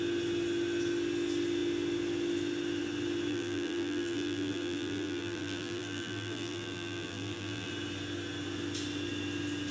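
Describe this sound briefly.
A steady mechanical hum with a strong low drone, slowly swelling and easing in loudness, with a few faint ticks.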